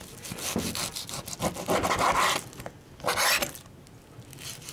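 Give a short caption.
Kitchen knife slicing raw steak meat on a wooden cutting board: repeated sawing strokes of the blade through the meat and against the board.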